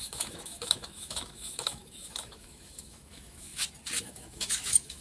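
Scattered light clicks and knocks as a pipe is worked down into a flanged pipe fitting, with a few sharper taps near the end.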